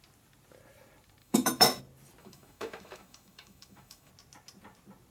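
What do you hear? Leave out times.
Metal-on-metal clanks in a machine shop: a few light clicks.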